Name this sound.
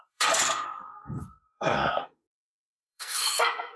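breathing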